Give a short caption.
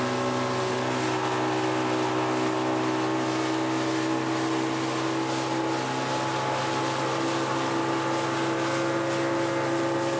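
Speedboat engine running steadily under way, with wind noise on the microphone.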